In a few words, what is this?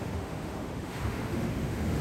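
ocean waves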